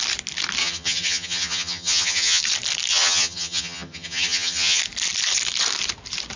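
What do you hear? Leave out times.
Foil wrappers of 2022 Bowman Chrome trading-card packs crinkling and tearing as the packs are handled and ripped open, in repeated bursts with short pauses between them.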